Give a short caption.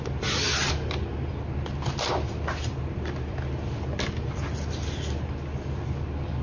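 Sliding-blade paper trimmer cutting cardstock.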